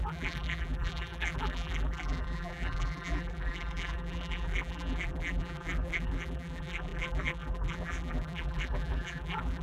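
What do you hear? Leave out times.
Ducks quacking and chattering in a steady run of short calls, over a low steady rumble.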